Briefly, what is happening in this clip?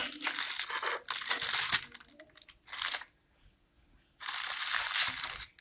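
Irregular bursts of crinkling, rustling handling noise as an amplifier tone-control board, with its potentiometers and bundled wires, is picked up and turned over in the hand.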